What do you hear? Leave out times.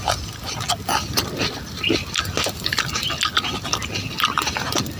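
Close-up chewing of crunchy fresh coconut pieces: irregular crunches and clicks of biting and chewing.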